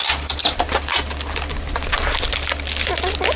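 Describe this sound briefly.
Brown packing tape pulled off its roll in several short rasping rips, mixed with the crinkling of clear air-column bubble wrap being turned and taped.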